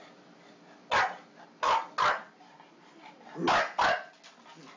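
English bulldog barking: five short barks, the last four in two quick pairs.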